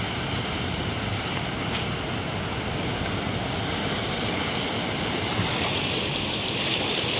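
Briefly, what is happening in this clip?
Ocean surf washing on a beach.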